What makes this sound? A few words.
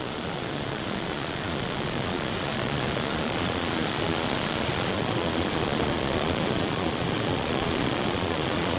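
waterfall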